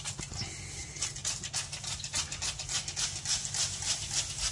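Hand trigger spray bottle squirting repeatedly, a quick run of short hissing sprays.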